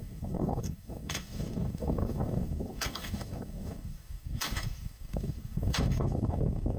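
Short-handled pick striking the rocky, gravelly floor at the bottom of a hand-dug well: about five sharp, single blows at an uneven pace, each a second or more apart, over a low rumble.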